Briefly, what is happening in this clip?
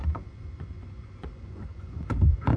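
Car trunk side lining, carpeted panel and plastic trim, being pulled back and wiggled by hand: irregular knocks, clicks and rustles of the trim flexing and bumping, over a steady low rumble.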